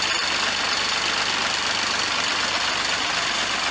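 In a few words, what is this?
diesel engine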